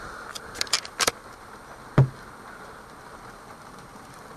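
Steady engine and road noise inside a car's cabin, with a few sharp clicks or rattles about half a second in and one loud thump about two seconds in.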